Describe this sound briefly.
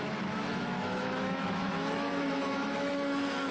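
A pack of four-cylinder Super 4 dirt-track race cars running at speed. Several engines rev at once, their pitches rising and falling as the cars pass.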